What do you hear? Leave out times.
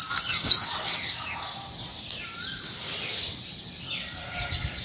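Morning birdsong: several birds chirping and calling.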